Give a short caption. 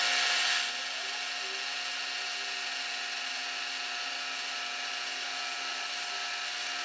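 Milling machine spindle running as a drill bit bores into a small metal slug, a steady hum with several even tones.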